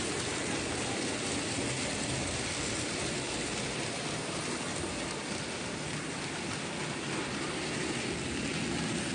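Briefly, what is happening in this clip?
Märklin H0 model BR 23 steam locomotive running on the track, pulling freight cars.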